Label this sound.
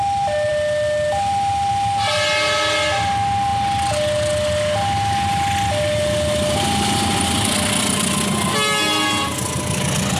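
level crossing alarm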